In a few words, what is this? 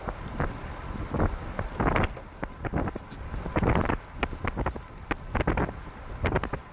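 wind noise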